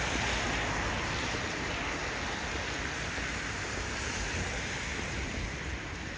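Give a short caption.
Steady outdoor city ambience: a wash of traffic noise with wind on the microphone.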